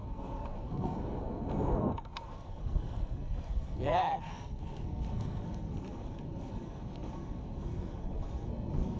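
Inline-skate wheels rolling fast on asphalt under a steady rush of wind on the microphone, with a few clicks from the skating strides.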